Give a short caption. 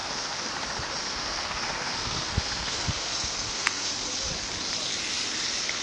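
Firefighting helicopter heard as a steady rushing drone.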